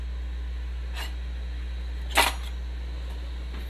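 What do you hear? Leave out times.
A steady low hum throughout, with a few light knocks of a kitchen knife and vegetables on a wooden cutting board.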